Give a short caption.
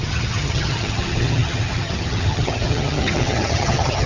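Low wind rumble buffeting the microphone.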